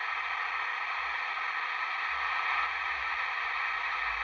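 Sony ICF-2001D receiver giving steady static hiss through its speaker while it scans the airband, with no transmission heard on any channel.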